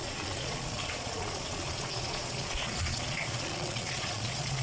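Battered chicken pieces deep-frying in oil in a wok on low heat: a faint, steady bubbling sizzle with light crackles. A single light knock comes about three seconds in.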